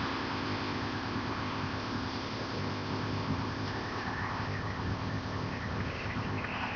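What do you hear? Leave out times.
Steady low hum of a grab crane barge's machinery across the water, over the noise of waves breaking and wind. Several short, distant calls cut through it now and then, the signals exchanged during the grab's raising and lowering.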